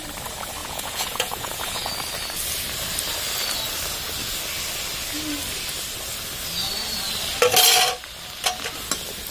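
Luchi deep-frying in hot refined oil in an aluminium kadai: a steady sizzle, with light clicks of a slotted metal spoon against the pan and one louder metal clank about seven and a half seconds in.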